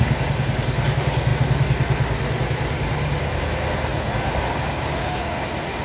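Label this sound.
traffic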